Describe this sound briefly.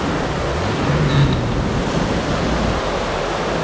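Wind buffeting the microphone over surf.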